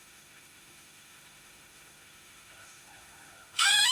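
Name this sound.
junglefowl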